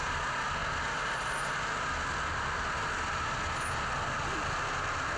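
Rear wheels of a Lada 2107 spinning on ice as the car fails to climb a slight slope, with its engine running underneath: a steady, loud whine and hiss of tyres slipping for lack of grip on the iced road.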